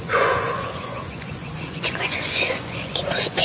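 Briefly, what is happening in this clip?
Steady high-pitched insect drone.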